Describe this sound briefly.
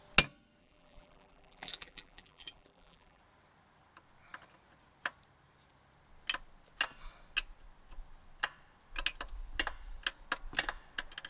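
Hand tools working on a Jeep Wrangler TJ's front steering linkage: many sharp metal clicks and knocks of wrenches and tools on the tie rod end.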